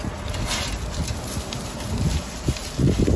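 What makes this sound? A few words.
pizza peel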